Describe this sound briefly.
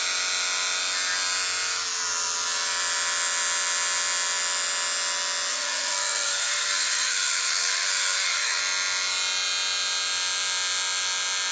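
Wahl Magic Clip cordless hair clippers switched on and off in four short bursts.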